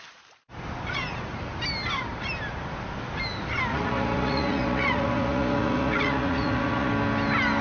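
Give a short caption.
Sea waves surging onto a rocky shore in three long swells.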